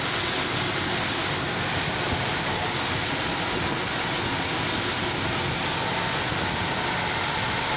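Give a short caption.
Stainless-steel tray dryer's air-circulation blower running: a steady, even rushing noise.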